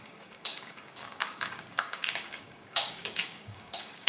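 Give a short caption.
A cat and a ferret eating dry cat kibble from a plastic bowl: irregular clusters of sharp clicks and crunches as the pellets are picked up and chewed and rattle against the bowl.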